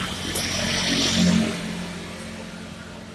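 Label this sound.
motor vehicle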